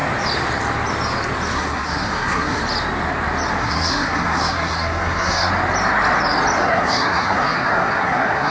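Outdoor ambience: a steady background hiss with many short, high chirps from small birds scattered throughout, and a low hum that fades out about five and a half seconds in.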